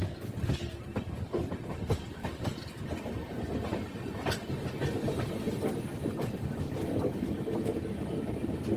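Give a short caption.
Running noise of an Indian Railways express coach heard at its open door: a steady wheel-on-rail rumble with scattered sharp clicks.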